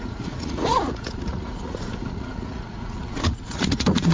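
A bag being fastened by hand: one sharp click about three seconds in, then a quick rasping run of clicks lasting under a second.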